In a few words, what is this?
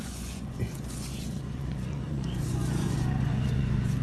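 motor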